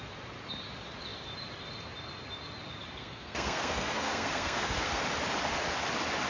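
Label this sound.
waterfall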